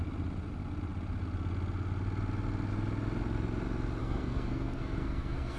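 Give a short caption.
Honda motorcycle engine running under way.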